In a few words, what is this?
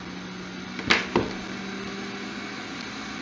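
hot air station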